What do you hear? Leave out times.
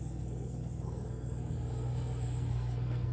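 2020 Chevrolet C8 Corvette's 6.2-litre V8 idling quietly.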